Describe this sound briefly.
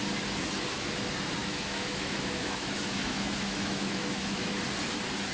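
Steady drone of running machinery: a constant low hum with a few held tones over an even rushing noise.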